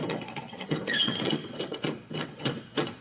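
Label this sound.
rivet nut tool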